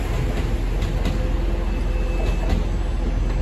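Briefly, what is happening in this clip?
Train noise: a passenger train moves off with light wheel clicks and squeaks.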